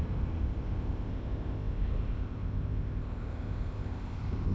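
Steady low outdoor rumble with no distinct events, and faint voices near the end.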